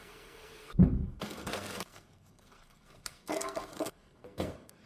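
Plastic wrapping crinkling as it is handled, in several short rustling bursts, with a heavy thump about a second in.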